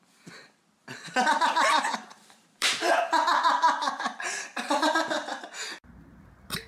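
A girl squealing, then a sharp pop a little under two and a half seconds in as a bottle mouth sucked onto her lips comes off. Laughter follows for about three seconds.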